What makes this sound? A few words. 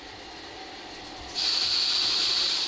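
model railway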